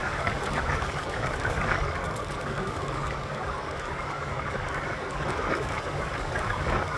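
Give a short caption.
Steady wind and road noise from an electric scooter being ridden along a road, with a low rumble from the tyres and the wind on the microphone.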